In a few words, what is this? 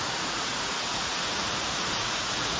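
waterfall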